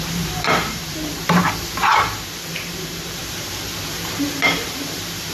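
Metal spoon stirring thick tomato sauce in a pan, knocking and scraping against the pan four times, the longest scrape about one and a half seconds in, over a faint steady sizzle.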